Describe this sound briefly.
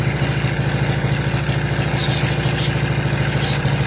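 An engine running steadily at idle, a constant low hum broken by scattered light clicks.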